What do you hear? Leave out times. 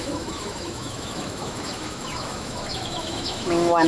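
Insects buzzing, with a thin, steady high-pitched hum and scattered faint chirps.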